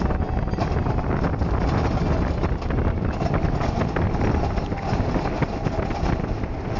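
Steel roller coaster train running at speed, with a steady rush of wind across the microphone over the low rumble and rattle of the cars on the track.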